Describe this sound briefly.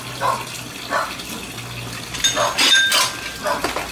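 Ceramic bowls and dishes being washed by hand in a plastic basin of water: a steady run of short clinks and knocks as they are picked up and set down.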